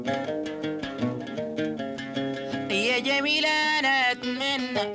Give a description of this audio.
On Tuti island (Djazira Tuti)i recorded taxi driver and singer Abdellatief Ahmad Idriss.